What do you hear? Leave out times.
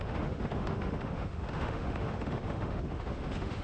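Steady rush of wind buffeting the microphone on a moving Vespa PX scooter, with the scooter's engine running underneath.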